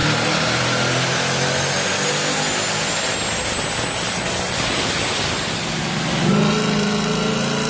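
Supercharged 2018 Ford Mustang 5.0 V8 with a ProCharger P1SC, running on a chassis dyno. A thin high whine rises and then holds. The sound changes abruptly about six and a half seconds in to steadier running.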